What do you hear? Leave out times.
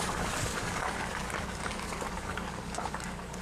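A vehicle engine running steadily.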